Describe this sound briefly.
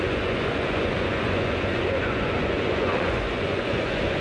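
Steady loud rush of wind and aircraft engine noise inside a small jump plane's cabin with the door open.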